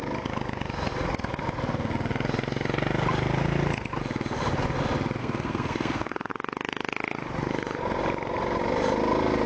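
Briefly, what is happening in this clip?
Single-cylinder dual-sport motorcycle engine pulling up a rocky dirt climb, the throttle rising and falling, with clatter from the bike over the rocks.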